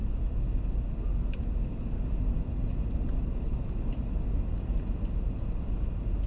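Steady low rumble of engine and road noise from a car driving in slow traffic, heard from inside the cabin.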